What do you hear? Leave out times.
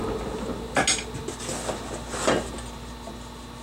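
Steel lawnmower flywheel with its toothed ring gear being shifted on a sheet-metal workbench.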